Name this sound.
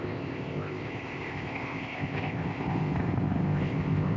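vehicle engine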